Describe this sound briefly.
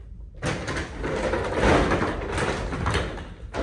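Hollow plastic ball-pit balls clattering and bouncing on the floor of a fabric playpen as they are tipped in and a toddler plays among them: a dense patter of many small knocks.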